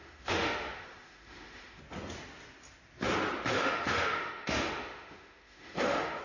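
Slatted floor panels knocking and thudding as a slat is dropped into its frame, then a run of heavy thuds as the slats are stepped and stamped on, some impacts with a brief ringing after them.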